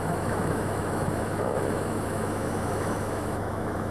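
Steady, even background noise with a constant low hum.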